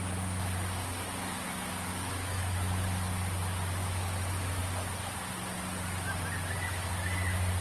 Bird and Stream
Zoom H2n MS+XY